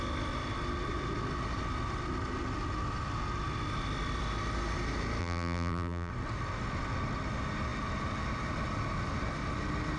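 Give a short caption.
Onboard sound of a motorcycle riding at steady speed: its engine running continuously, the note drifting slowly up and down with throttle, under a constant rush of wind noise on the microphone.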